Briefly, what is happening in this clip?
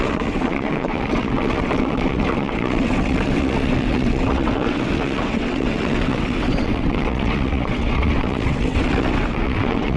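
Kona Process 134 mountain bike riding along a dirt trail: tyres rolling over the ground and the bike rattling, under steady wind noise on the microphone.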